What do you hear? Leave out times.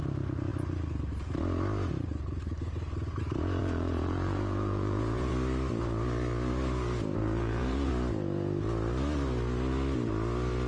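Honda ATV engine running while ridden along a dirt trail, its pitch rising and falling over and over as the throttle is opened and eased off.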